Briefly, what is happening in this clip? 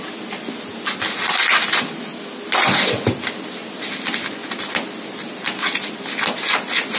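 Magazine pages and covers rustling and crinkling as a cat noses them open and walks over them. It comes in irregular bursts.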